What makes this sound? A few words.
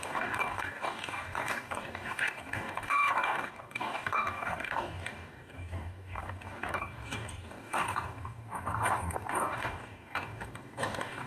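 spoon and bowl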